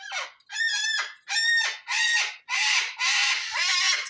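A parrot calling loudly: a run of about six harsh squawks, each falling in pitch, the last two longer and rougher. The bird is worked up.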